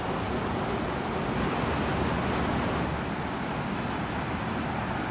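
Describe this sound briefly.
Road traffic noise in city street ambience: a steady rush of passing cars with no clear tones. Its level and colour change abruptly several times.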